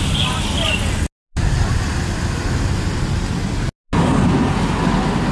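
Outdoor street ambience: steady road-traffic noise with faint voices. It is broken twice by brief, complete dropouts to silence at edit cuts, about a second in and again about three and a half seconds in.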